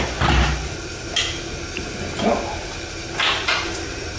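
ROV buoyancy float set down onto the vehicle frame with a heavy thump, followed by a few light clicks and knocks as it is handled and seated.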